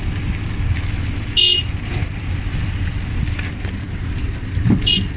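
A car moving slowly with a steady low rumble, and two short high-pitched horn toots about three and a half seconds apart, the first louder.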